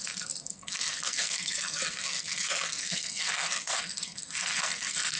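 Clear plastic bag crinkling as it is handled: irregular, crackly rustling over a steady hiss.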